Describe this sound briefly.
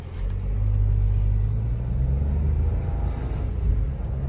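Car driving, heard from inside the cabin.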